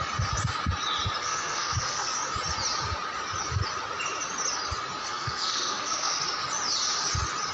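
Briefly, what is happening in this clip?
Birds calling over and over with short, downward-sweeping chirps, over a steady high insect drone.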